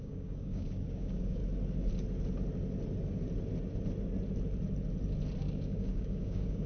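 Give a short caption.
Car engine and tyre noise heard from inside the cabin while driving at a steady speed: a continuous low rumble with a steady engine hum.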